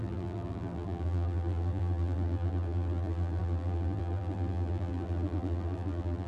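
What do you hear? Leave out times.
Interior sound of a New Flyer Xcelsior XD40 diesel bus under way: the Cummins L9 engine and Allison B400R automatic transmission drone loudly with road noise.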